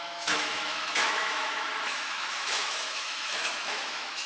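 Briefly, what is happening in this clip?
Hydraulic CNC press brake (WC67K, 63-ton, 2.5 m bed) at work bending sheet-steel cable tray.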